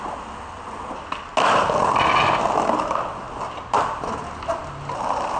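Skateboard hitting the ground with a sharp clack about one and a half seconds in, then its wheels rolling over rough pavement, with a second, lighter clack around three and a half seconds in.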